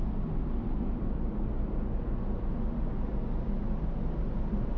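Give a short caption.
Steady low drone of a ferry's engines and onboard machinery heard on the open deck, with a constant deep rumble under a few held low tones.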